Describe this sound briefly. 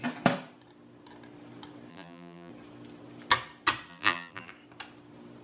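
A kitchen knife being stabbed point-first into the lid of a steel food can to punch it open, since no can opener is at hand: a series of sharp metallic clanks.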